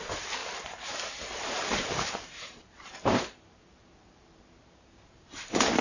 taking off a coat and tossing it on the ground
A sequence involving taking a coat and then lazily tossing it on the floor. Recorded with a ZOOM H2N.